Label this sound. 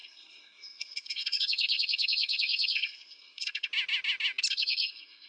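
songbird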